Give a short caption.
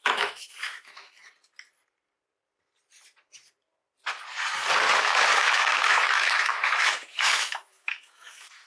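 A cardboard shipping box being unpacked by hand: box flaps and crumpled kraft packing paper rustling in bursts.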